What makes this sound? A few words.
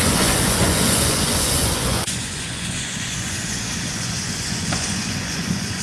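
steam locomotive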